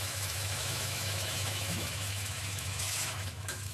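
Hot water poured into a metal kadai of frying masala, potatoes and flat beans, hissing and splashing steadily as the curry's gravy is added. The pour stops about three and a half seconds in, followed by a light knock of the wooden spatula.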